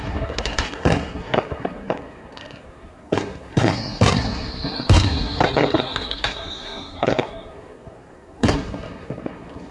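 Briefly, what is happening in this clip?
Fireworks display: aerial shells bursting in a string of sharp bangs, some in quick clusters.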